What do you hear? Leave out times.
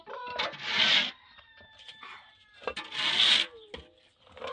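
A plastic toy skateboard's wheels rolling and its load of bricks and wooden blocks scraping over dirt and concrete, in several short rasping bursts.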